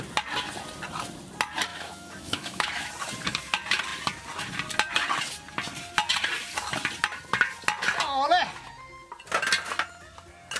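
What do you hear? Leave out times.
Soft-shell turtle pieces stir-fried in a hot wok: a metal spatula scraping and knocking against the wok many times over a light sizzle.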